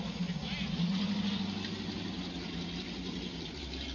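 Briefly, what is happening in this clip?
650 hp LS1 V8 in a tube-chassis rock buggy, revved in repeated throttle blips as it crawls up a rock ledge, its pitch rising and falling over and over.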